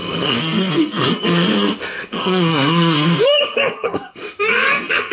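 A croaky Yoda-style voice laughing: a long wheezy, breathy chuckle for about three and a half seconds, then short choppy bursts of laughter.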